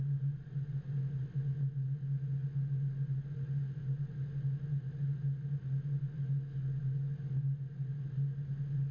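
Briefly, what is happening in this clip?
Steady flight-deck noise inside a Boeing 777-200 on approach: a constant loud low hum with fainter steady tones above it, unchanging throughout.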